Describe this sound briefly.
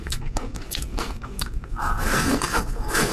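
Close-miked biting and chewing of frozen fruit ice: a dense, continuous run of sharp cracks and crunches as the brittle slab is bitten off and chewed.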